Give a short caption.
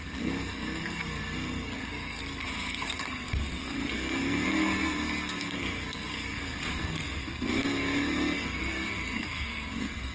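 Can-Am Outlander ATV engine with an aftermarket exhaust, revving up and falling back again and again under the throttle, with frequent sharp knocks mixed in.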